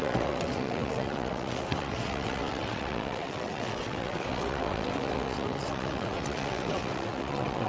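Indistinct background voices over a steady low rumble of room noise in a large sports hall.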